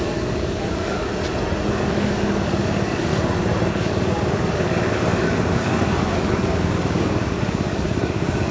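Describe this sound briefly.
Hot oil sizzling in a wok as spoonfuls of batagor batter fry, over a steady low engine hum of motorbike traffic.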